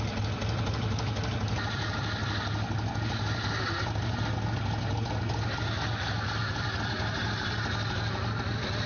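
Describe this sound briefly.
Off-road race truck's engine idling steadily with a deep, even hum. It is kept running while the power steering, which lost its fluid through a blown steering-box seal, is refilled and cycled to work the air out.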